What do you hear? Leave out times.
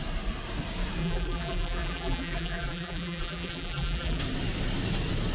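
GWR Hall class steam locomotive No. 4930 drawing slowly into a station and passing close by, its steam hiss growing louder as it comes alongside, over a low rumble of wheels on the rails.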